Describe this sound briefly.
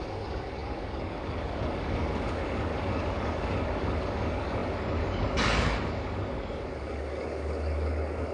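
Diesel-electric locomotive of class 060-DA (LDE2100), its Sulzer engine running with a steady low rumble.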